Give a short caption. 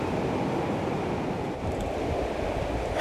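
Steady outdoor seaside background noise, a low even rush from wind and surf.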